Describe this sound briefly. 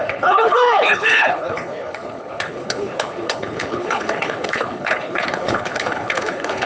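Paintball markers firing.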